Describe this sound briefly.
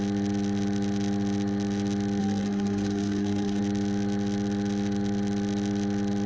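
Airplane's propeller engine running steadily in flight: an unchanging low-pitched drone with a stack of overtones.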